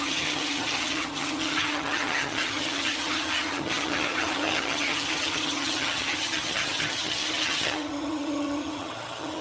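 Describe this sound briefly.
High-velocity pet dryer running at its minimum setting: a steady motor hum with rushing air as the nozzle blows through a dog's wet coat.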